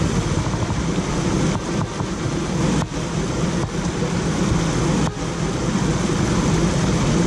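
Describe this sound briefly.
Shallow mountain stream rushing over rocks: a steady water rush.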